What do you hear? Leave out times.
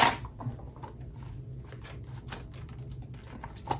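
Plastic wrapping on a Blu-ray case crinkling and tearing as it is pulled open, in separate bursts.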